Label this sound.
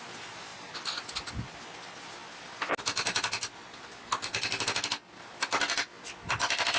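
bicycle freewheel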